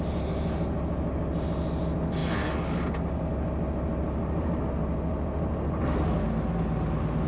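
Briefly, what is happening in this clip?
County tractor's diesel engine running steadily under the driver's seat, with a low, even drone.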